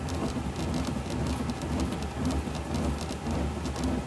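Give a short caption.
DeMarini composite baseball bat being turned by hand between the rollers of a bat rolling machine, giving a dense, even crackling like rain over a low steady hum. This is the crackle of the bat's composite barrel being broken in under roller pressure.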